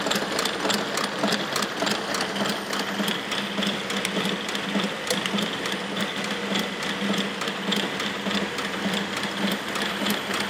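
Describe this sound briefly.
Theegarten FWT confectionery wrapping machine running, a steady, rapid mechanical clatter.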